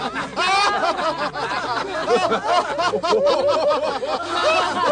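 Several voices laughing together, a mix of chuckles and snickers: mocking laughter at someone.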